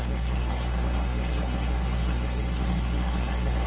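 Steady low electrical mains hum with a stack of evenly spaced overtones, unchanging in level.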